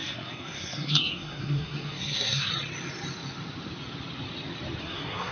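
Road traffic passing on a city street: motorcycle and car engines with a steady low hum. There is a short, sharp sound about a second in.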